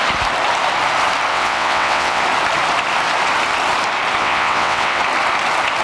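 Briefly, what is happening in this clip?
Audience applauding steadily.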